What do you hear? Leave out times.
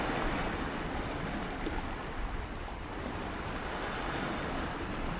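Sea surf washing in.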